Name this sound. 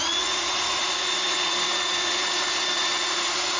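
cordless drill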